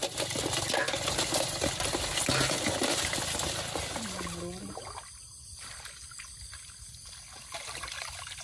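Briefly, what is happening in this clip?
Water splashing.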